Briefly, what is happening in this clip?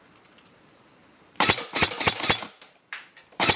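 Airsoft electric gun (AEG), an M4-style rifle, firing a mix of single semi-auto shots and short full-auto bursts of rapid sharp cracks. There are two single shots.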